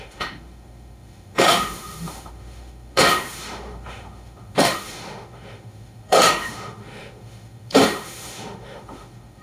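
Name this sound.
barbell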